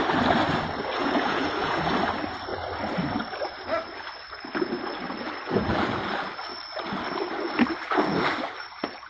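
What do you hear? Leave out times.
Sumatran elephants splashing and wading in shallow river water, in uneven swells of sloshing.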